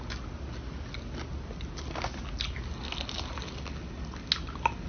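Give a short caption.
Eating sounds: irregular crisp crunches and clicks from biting and chewing a breaded, deep-fried pork chop and vegetables.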